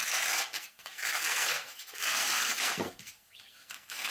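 A utility knife slitting a foam pool noodle lengthwise, in three long scratchy strokes of about a second each, then quieter for the last second or so.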